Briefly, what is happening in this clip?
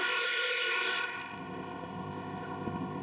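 Two-tone siren of a Dutch emergency vehicle, switching steadily between a high and a low note as the vehicle approaches and passes.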